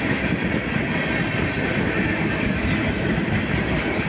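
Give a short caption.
Freight train of tank cars rolling past close by.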